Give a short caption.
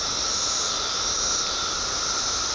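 Chorus of Brood X periodical cicadas in the trees: a loud, steady high-pitched drone with a lower steady tone beneath it, the high drone swelling and fading several times.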